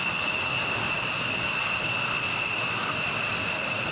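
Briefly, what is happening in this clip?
F-16 fighter jet engines running steadily: a high-pitched whine of two steady tones over a rushing hiss.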